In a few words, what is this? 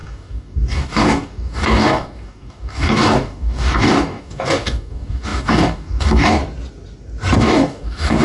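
scraping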